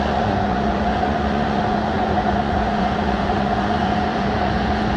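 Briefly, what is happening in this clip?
DART light rail train running at steady speed, heard from inside the car: a constant rumble of wheels on rail with a steady low hum and a higher whine over it.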